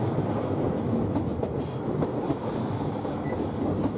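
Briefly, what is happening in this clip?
Trains moving through a station's tracks and points: a steady rumble of wheels with clattering over rail joints and switches and scattered sharp clicks, including a JR Shikoku 2700 series diesel express train rolling slowly in.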